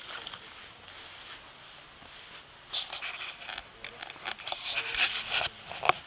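Footsteps and rustling close to the microphone as someone walks over forest ground, turning busier and louder about halfway through.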